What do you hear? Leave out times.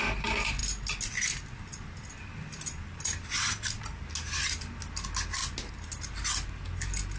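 A kitchen knife blade scraping and slicing the hard rind off a squash in short, irregular strokes.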